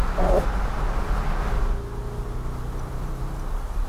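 Mercedes-Benz S-Class Cabriolet driving with the top down: steady road and wind noise over a deep rumble. About two seconds in the noise eases and a steady low engine hum comes through.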